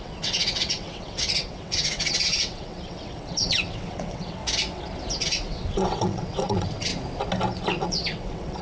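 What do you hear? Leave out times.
House sparrows chirping.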